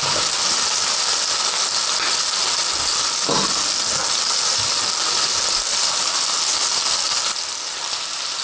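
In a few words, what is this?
frying pan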